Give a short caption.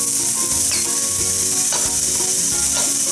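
Red onion and garlic sizzling steadily in oil in a stainless steel frying pan, stirred with a wooden spatula, as they sauté until cooked.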